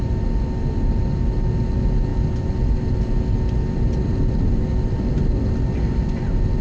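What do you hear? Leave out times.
Airliner cabin noise inside an Airbus A321neo taxiing at night. Its Pratt & Whitney PW1100G geared turbofans run at idle, giving a steady low rumble with a few held tones over it.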